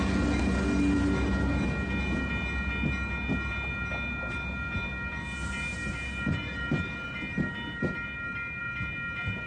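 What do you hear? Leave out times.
A Coaster commuter train led by an F59PHI locomotive.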